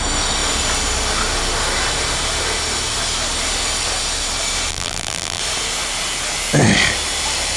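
Steady background hiss of an outdoor interview recording in a pause between speech, with a brief vocal sound from the man just before the end.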